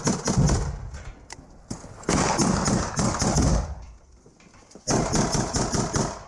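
Quick, even running footsteps over rubble, about six a second, in three runs with short pauses between, cutting off suddenly near the end.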